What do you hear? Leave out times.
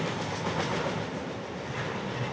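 Autorack freight cars rolling past on steel rails, a steady loud rumble of wheels with clickety-clack over the rail joints.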